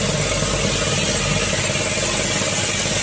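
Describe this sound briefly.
Coil nail welding machine running with a steady, dense mechanical noise.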